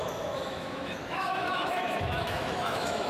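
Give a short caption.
Volleyball players calling and shouting to one another in an echoing sports hall, with a volleyball thudding as it bounces on the hard court floor.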